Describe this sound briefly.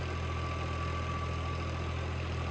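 Tractor diesel engine running steadily at a constant speed, with a faint high whine that comes and goes.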